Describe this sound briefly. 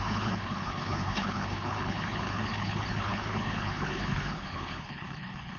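Kirloskar diesel engine of a JCB 3DX backhoe loader running as the machine works over dug-up soil.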